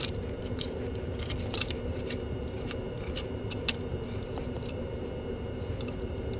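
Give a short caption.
Sped-up workshop sounds: scattered light clicks and taps of hand tools on a wooden board.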